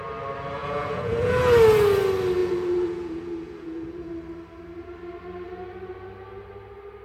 Brands Hatch GP Circuit, West Kingsdown, Longfield, UK - world superbikes 2004 ... supersport ...
world superbikes 2004 ... supersport 600s qualifying ... one point stereo mic to minidisk ... date correct ... time not ...